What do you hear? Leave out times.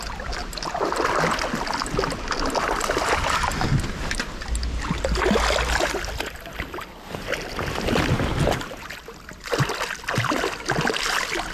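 Water sloshing and gurgling around a small boat, with irregular clicks, knocks and rustles of fishing tackle and a landed fish being handled.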